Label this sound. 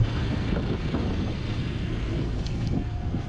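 boat motor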